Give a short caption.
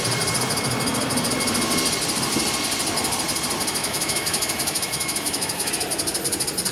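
Live-steam Gauge 1 model of a Southern Pacific F-4 2-10-2 locomotive running under steam: a steady mix of exhaust, steam hiss and the rattle of its wheels and running gear on the track.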